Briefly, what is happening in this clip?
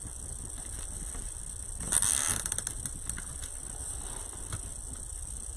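Hands working a deco mesh wreath: faint handling and rustling of the mesh over a steady background hiss.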